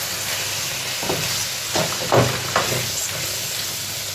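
Sliced mushrooms and diced chicken breast sizzling in oil in a frying pan as a wooden spoon stirs them, with a few knocks of the spoon against the pan around the middle, the loudest about two and a half seconds in. The mushrooms have just gone in raw and been lightly salted to soften.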